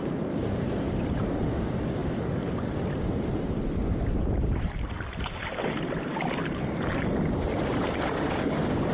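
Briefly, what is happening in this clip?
Sea water lapping around a surfboard, with wind on the microphone.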